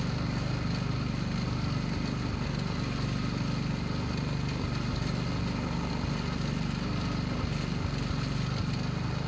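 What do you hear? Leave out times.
Small engine of an antique-style ride car running steadily at cruising speed, with a constant low hum throughout.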